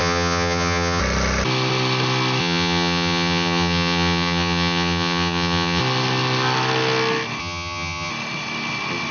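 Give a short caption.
Vertical milling machine running with a titanium-coated high-speed steel end mill cutting 6061 aluminum angle.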